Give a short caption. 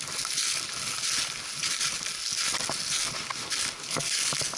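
Hiker's footsteps crunching through dry leaf litter on a forest path, with hiking poles tapping the ground.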